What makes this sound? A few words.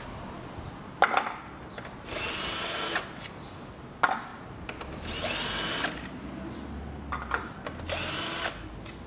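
cordless drill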